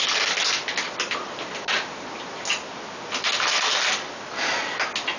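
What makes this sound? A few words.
plastic bag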